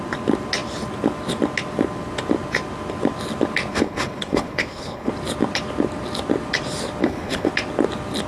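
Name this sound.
mouth clicks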